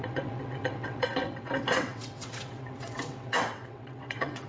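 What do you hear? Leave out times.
Small aluminum spacers and nuts clinking and clattering as they are set down and fitted onto threaded studs on a metal drill press table.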